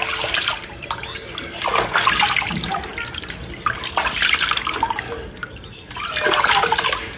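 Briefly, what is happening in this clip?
Bathwater splashing and trickling in irregular spurts as hands scoop it from a tub and pour it back, with drips in between.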